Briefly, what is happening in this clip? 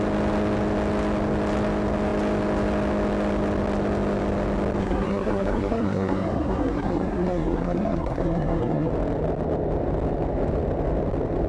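Vehicle engine running steadily at cruising speed over low road rumble.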